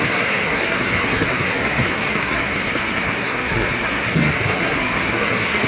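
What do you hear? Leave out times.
Steady rushing roar of ocean surf with wind on the microphone.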